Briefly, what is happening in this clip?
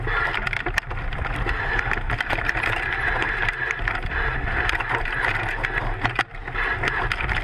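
Mountain bike descending fast on a dirt forest trail: the knobby front tyre rumbles over the ground and the bike rattles, with frequent sharp knocks from bumps and roots.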